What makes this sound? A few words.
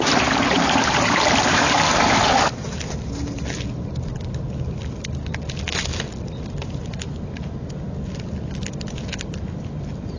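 trickling water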